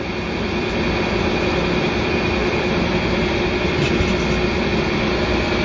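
Steady machine hum with one constant tone running under it. A few faint light ticks come about three and a half seconds in.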